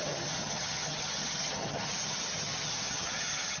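Oxygen-propane torch flame hissing loudly and steadily into a clay crucible as it melts gold and silver under flux, then stopping abruptly near the end.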